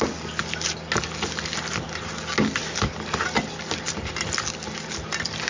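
A hand squishing and kneading raw ground-beef meatloaf mix in a stainless steel bowl: soft wet squelching with scattered sharp clicks, the loudest about two and a half seconds in.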